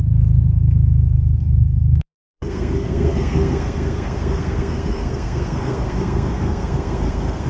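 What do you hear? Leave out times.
City street ambience: steady traffic noise from passing cars.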